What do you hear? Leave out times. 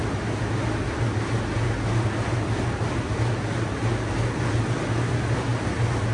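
Two Rogue Echo air bikes ridden flat out: their fan wheels make a loud, steady rushing whir with a low, uneven throb as the riders pump the handles and pedals.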